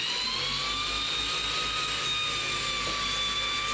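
A 1/2-inch electric drill driving a big block Chevy oil pump, pumping waste oil up into a drum. The drill's motor whine rises in pitch over the first second as it spins up, then holds steady.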